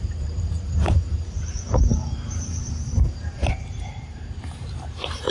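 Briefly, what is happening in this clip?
Irregular sharp clicks and taps.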